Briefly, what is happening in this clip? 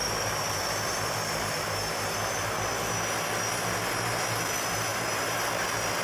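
de Havilland Canada DHC-6 Twin Otter floatplane's two PT6A turboprop engines running at low power as it taxis in on the water: a high turbine whine that wavers gently up and down over a steady propeller drone.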